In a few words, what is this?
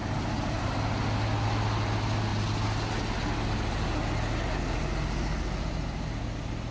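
truck engine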